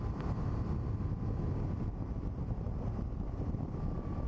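Motorcycle engine running steadily at road speed, with heavy wind rush on the bike-mounted microphone.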